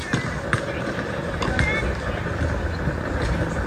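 Outdoor urban park ambience: people talking in the background over a low steady rumble, with a few short sharp knocks.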